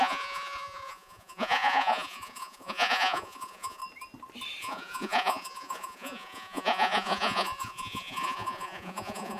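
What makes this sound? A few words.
goat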